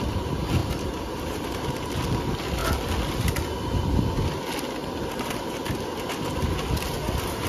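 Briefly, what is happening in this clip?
Gas wok burner running steadily under a steel wok, with a few scattered sharp clinks of a metal ladle against the wok as noodles are stirred.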